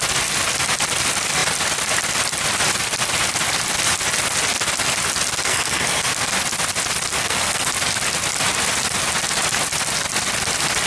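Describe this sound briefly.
Steady rain falling on wet grass and puddled ground, with no thunder: an even hiss scattered with many sharp close drop ticks.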